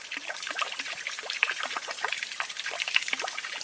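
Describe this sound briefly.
Water trickling and splashing into a small fish pond, with puppies' short high whimpers now and then.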